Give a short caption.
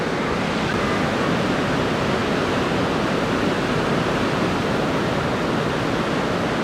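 Steady wash of ocean surf breaking: an even noise with no single wave standing out.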